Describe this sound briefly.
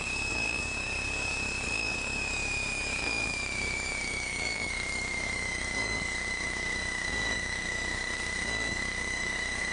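Cockpit noise of a Cessna 162 Skycatcher in flight: the drone of its Continental O-200 engine and propeller under a steady high whine.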